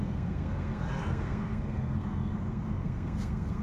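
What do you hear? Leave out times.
Steady rumble of road traffic and engines, with several brief high-pitched toots and a few light clicks over it.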